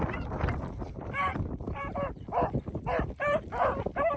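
Beagles baying in quick repeated barks, about two or three a second, several hounds overlapping at different pitches: hounds giving voice as they run a rabbit.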